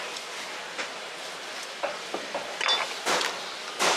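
A butcher's knife working along a pork carcass: a few soft clicks and scrapes, then three louder scrapes and clinks about two and a half to four seconds in, the sharpest with a brief metallic ring, over a steady background hiss.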